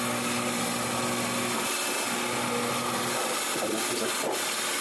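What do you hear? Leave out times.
Sherline mini mill's spindle motor running as a center drill cuts into an aluminum block.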